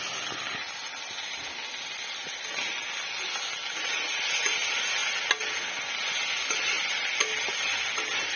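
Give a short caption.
Eggplant and green chillies frying in fish oil in an iron kadai, stirred with a metal spatula that clicks and scrapes against the pan.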